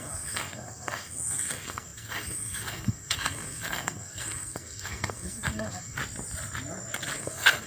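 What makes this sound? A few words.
footsteps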